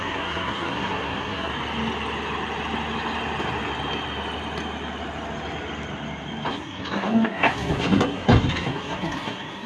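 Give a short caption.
Hyundai 210 hydraulic excavator's diesel engine and hydraulics running steadily through a dig-and-dump cycle.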